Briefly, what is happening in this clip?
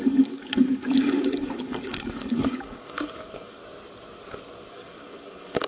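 Water sloshing and bubbling around an underwater camera, heard muffled through the housing, with scattered clicks.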